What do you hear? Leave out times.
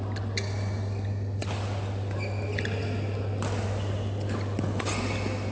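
Badminton rally.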